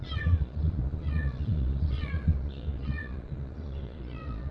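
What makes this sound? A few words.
kitten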